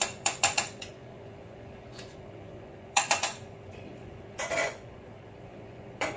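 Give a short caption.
A quick run of about ten sharp mechanical clicks, like a ratchet.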